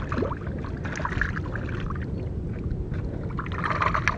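Light splashing and sloshing of shallow pond water from a small fish thrashing at the net's edge, in two spells: about a second in and again near the end.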